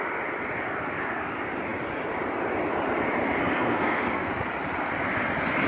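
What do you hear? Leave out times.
Twin-engine KLM jetliner passing low overhead on approach to land with its landing gear down.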